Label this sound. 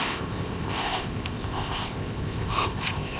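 cat brush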